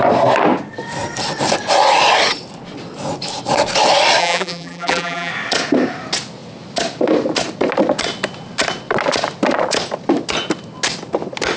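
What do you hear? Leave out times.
Chickens clucking and calling in short pitched calls.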